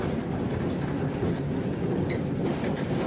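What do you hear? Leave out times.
Helsinki city tram running along snowy street track, heard from inside the car as a steady rumble. Occasional clicks and knocks come from the wheels passing over rail joints and track crossings.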